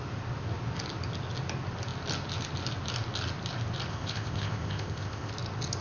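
Precision screwdriver driving small screws into a smartphone's main board: a run of light, quick clicks and ticks, over a steady low hum.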